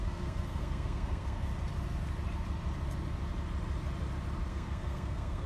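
An engine running steadily, with a low rumble.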